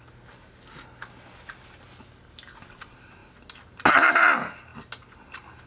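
Close-up mouth sounds of eating: scattered small wet clicks and smacks of chewing. About three and a half seconds in comes one short, loud, breathy wordless vocal sound whose pitch falls away.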